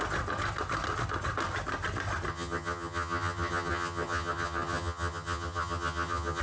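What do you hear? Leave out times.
A bar of chocolate being grated by hand on a grater.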